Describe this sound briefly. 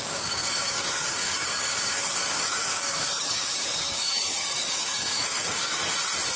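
Homemade 12 V mini vacuum cleaner with a 554 DC motor spinning a hair-dryer fan.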